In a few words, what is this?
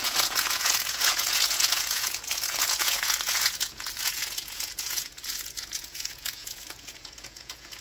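plastic wrapper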